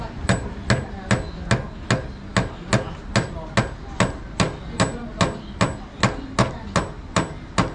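Steady metal-on-metal tapping, about two and a half strikes a second: a large steel bolt used as a makeshift hammer knocks a motorcycle side mirror's alloy mount into place on the handlebar.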